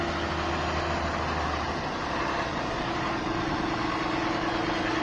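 John Deere tractor's diesel engine running steadily as the tractor drives toward the listener, its hum growing stronger about two-thirds of the way in.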